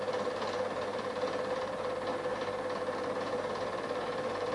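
Steady mechanical whirring hum of a home cine-film projector running. About four and a half seconds in, a brief louder sound drops sharply in pitch.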